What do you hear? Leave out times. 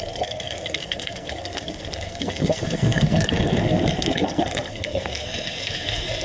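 Scuba diver breathing through a regulator underwater.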